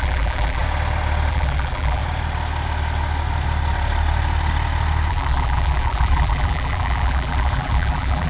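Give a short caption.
Semi tractor's diesel engine idling with a steady low rumble.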